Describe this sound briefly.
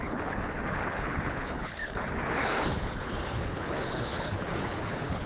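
Wind rushing over the onboard camera of a Multiplex EasyGlider Pro RC glider gliding with its motor off.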